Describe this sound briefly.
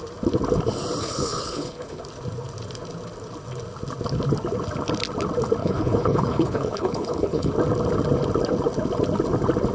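Underwater reef sound picked up by a camera under water: a steady rush of water dense with fine crackling.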